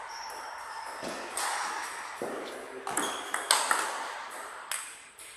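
Table tennis rally: the ball clicks sharply off the rackets and the table, with a hit every half second to a second.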